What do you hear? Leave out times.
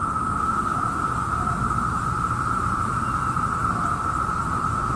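Chorus of Brood II periodical cicadas (Magicicada): a loud, steady drone held at one high pitch without a break.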